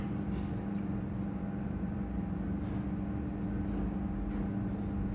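Steady low machine hum at a constant pitch, with a few faint ticks.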